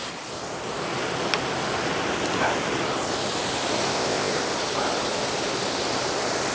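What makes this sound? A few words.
waterfall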